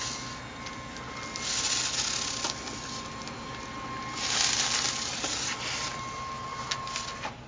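Electric power awning on a truck camper running out, its motor giving a thin steady whine that cuts off about seven and a half seconds in as the awning reaches full extension. Two brief rushes of hiss come over it, near two seconds and near five seconds in.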